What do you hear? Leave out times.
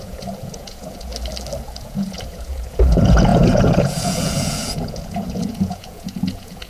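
A scuba diver breathing underwater through a regulator.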